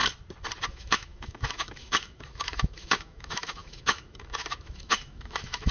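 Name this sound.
toy gun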